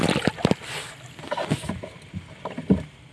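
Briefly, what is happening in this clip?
Fishing net being hauled in over the side of a small wooden boat, with water splashing and dripping off the net and irregular knocks against the hull.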